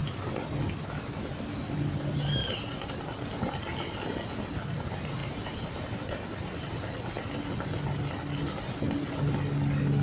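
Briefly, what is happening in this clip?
Steady high-pitched drone of insects, unbroken throughout.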